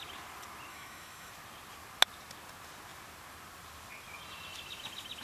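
A putter strikes a golf ball once: a single sharp click about one and a half seconds in, over steady outdoor background hiss. Near the end a bird gives a rapid, high chirping trill.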